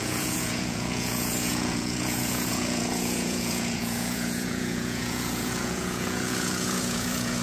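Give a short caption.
A wood chipper's engine labouring as branches are fed in, its pitch sagging and recovering.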